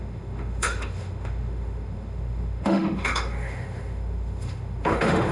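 Metal hand tools clinking and clanking against the steel of a homemade cylinder-sleeve puller: a light clink about a second in, one sharp metallic clank about three seconds in, and a short rattling clatter about five seconds in.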